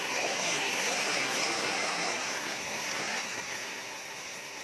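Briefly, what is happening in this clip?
Small sea waves washing against a rocky shore.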